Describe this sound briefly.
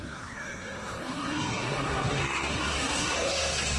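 Radio-controlled model helicopter in flight, its motor and rotor sound rising and falling in pitch again and again as it swoops past and climbs away.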